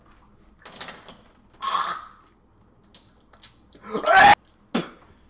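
A man gagging and retching on a mouthful of a revolting blended shake: four short throaty heaves, the loudest and longest about three and a half seconds in.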